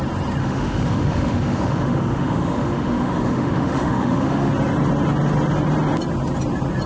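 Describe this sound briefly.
Steady road noise from inside a moving car's cabin.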